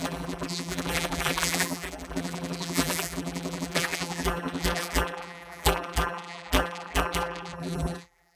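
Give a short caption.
Heavy gunfire in a shootout: rapid, continuous automatic fire that thins out to separate shots.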